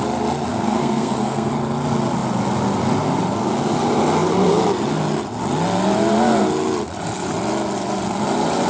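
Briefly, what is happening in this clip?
Several demolition derby cars' engines revving up and down over one another as they ram each other, with a few sharp bangs from collisions.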